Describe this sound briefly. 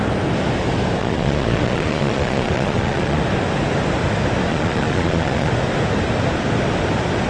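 Steady rush of river water spilling over a low concrete weir close by.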